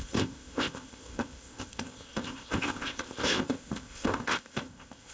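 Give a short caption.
Clear plastic water reservoir being fitted onto the side of a Keurig K55 coffee brewer: a string of irregular plastic clicks, knocks and rattles.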